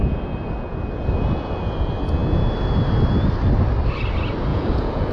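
Wind rushing over the microphone with surf noise, while a Shimano Stradic 5000 spinning reel is cranked against a large hooked fish. A thin high whine runs through the middle, and a short rattle comes about four seconds in.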